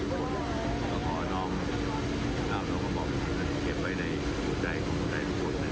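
A loud steady mechanical drone with a constant low hum, engine-like, with voices talking faintly over it.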